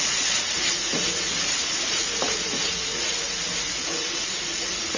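Chopped French beans and onions sizzling in oil in a metal kadai, stirred with a wooden spatula that scrapes lightly against the pan a few times.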